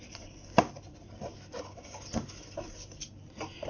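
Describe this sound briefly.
Cardboard packaging handled by gloved hands: rustling and scraping as the cardboard insert is worked up and out of the box.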